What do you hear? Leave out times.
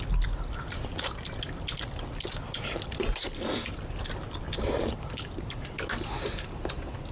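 People eating noodles at close range: chewing and mouth noises with scattered sharp clicks and taps of forks and plastic spoons on a shared plate.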